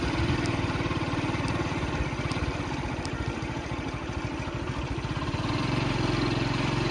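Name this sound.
vehicle engine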